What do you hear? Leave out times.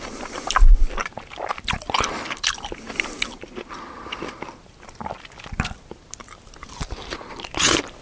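A person biting into and chewing juicy fruit noisily, munching with wet crunches at an irregular pace and short pauses between mouthfuls.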